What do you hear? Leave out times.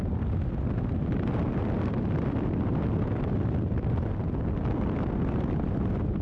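Loud, steady rush of wind and engine noise at the open door of a jump plane in flight, buffeting the microphone.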